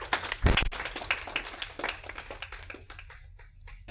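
A small audience applauding, the clapping thinning out and dying away near the end. A loud thump close by, a little under a second in, is the loudest sound.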